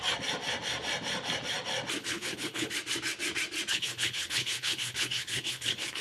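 Fast, even back-and-forth rubbing strokes of hand filing and abrasive finishing on small machined metal parts, about five strokes a second. The strokes change in character about two seconds in.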